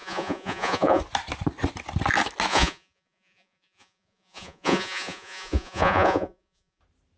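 Cardboard packaging being handled and torn open: rustling and tearing with light knocks, in two bouts with a pause of about a second and a half between them.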